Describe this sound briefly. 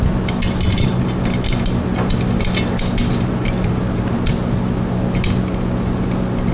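Small metal clicks and clinks of M3 hex cap bolts and hardware being handled and started by hand into an end cap on an aluminium C-channel.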